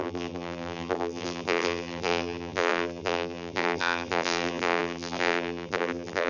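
Repeated sharp knocks, about two a second, starting about a second in, each ringing briefly; one near the middle has a metallic ring.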